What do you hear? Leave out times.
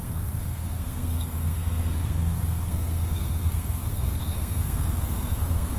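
Woodland ambience: a steady low rumble under a constant high insect drone, with a handful of short, faint chirps scattered through it.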